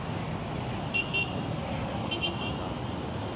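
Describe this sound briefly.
Busy street traffic of motorcycle taxis and cars.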